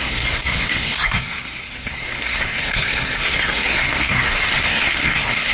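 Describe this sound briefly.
Battered striper pieces frying in hot oil: a steady, dense crackling sizzle.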